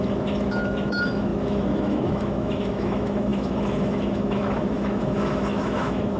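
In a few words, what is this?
drinking straw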